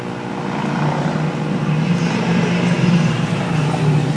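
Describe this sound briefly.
A steady hum made of several held tones.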